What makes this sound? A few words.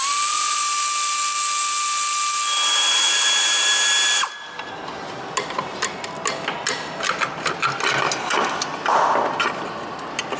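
power tool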